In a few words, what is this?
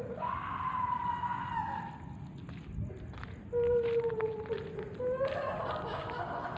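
wailing cry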